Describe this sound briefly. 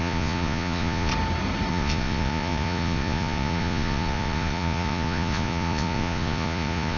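Steady rush of airflow and jet engine noise inside an Airbus airliner's cockpit, with a thin steady whine and a few sharp clicks.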